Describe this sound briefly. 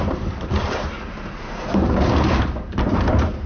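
Plastic wheelie bins being grabbed and wheeled over block paving and tarmac: rattling wheels and repeated knocks and clatters of the bin bodies and lids, over the low running of the refuse truck.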